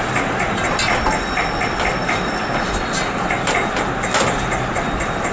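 A hand pressing and arranging marinated chicken pieces in a steel pot: soft, irregular small clicks and taps over a steady hiss, with a slightly louder click about four seconds in.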